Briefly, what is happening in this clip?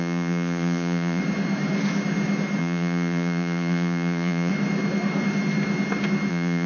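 Steady hum of the air conditioning inside the cabin of a McDonnell Douglas MD-83 airliner.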